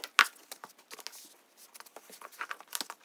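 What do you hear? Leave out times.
Irregular clicks, taps and knocks from a cordless drill driver and screws being worked at a chrome steel butt hinge while it is screwed to a wooden door lining.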